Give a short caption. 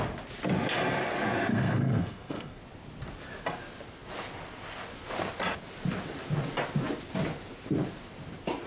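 Clothes being put on and handled.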